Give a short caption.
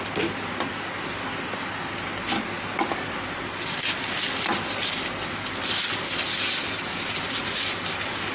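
Light hand-handling sounds of lemons being wrapped in tissue paper: a few soft knocks and taps.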